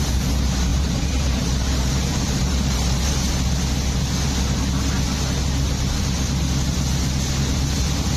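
Steady cabin noise of a car driving on a wet motorway in heavy rain: a low road drone with the hiss of tyres on wet pavement and rain on the car.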